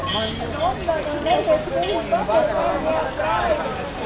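Several people talking at once in the background, their voices overlapping, with a few brief clicks about a third of a second in.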